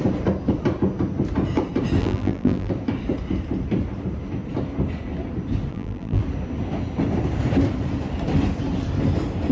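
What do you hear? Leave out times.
R46 subway car running on the N train, heard from inside the car: a steady rumble of wheels on rail.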